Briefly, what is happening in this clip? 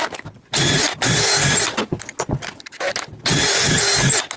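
Festool cordless drill with twist drill bits boring holes into softwood, laminated chipboard and hardwood, running in a rapid series of short stop-start bursts of a steady motor whine.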